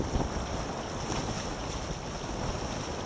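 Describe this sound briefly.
Wind buffeting the microphone of a camera mounted on a Taipan sailing catamaran under way, over a steady rush of water along the hulls.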